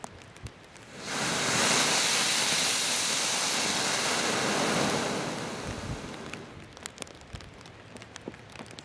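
Homemade rocket candy (potassium nitrate and sugar) motor in a steel EMT casing with a cement nozzle, lit by fuse: about a second in it ignites with a loud, steady rushing hiss that holds for about four seconds, then dies away over a second or so as the propellant burns out. Rain patters throughout.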